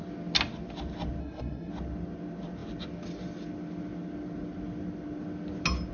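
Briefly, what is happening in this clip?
DeWalt 788 scroll saw at work.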